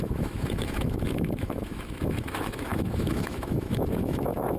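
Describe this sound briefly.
Bicycle rolling over a loose gravel road: tyres crunching on the stones and the bike rattling with a steady stream of irregular clicks and knocks.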